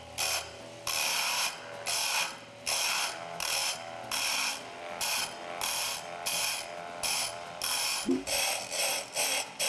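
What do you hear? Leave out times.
Wood being turned on a small tabletop lathe (BenKit lathe module).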